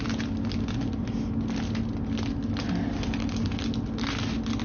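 Clear plastic zip-lock bags of diamond-painting drills crinkling in irregular bursts as they are handled, over a steady low hum.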